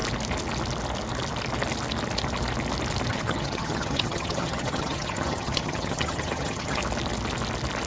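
Chicken cacciatore in tomato sauce simmering in a pan: a steady bubbling with many small scattered pops.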